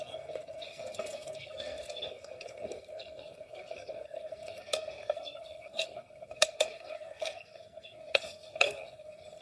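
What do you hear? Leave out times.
A metal ladle stirring in an aluminium pot of fish stew.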